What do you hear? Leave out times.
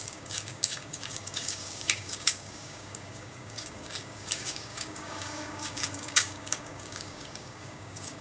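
A metal spoon scooping the flesh out of a halved orange.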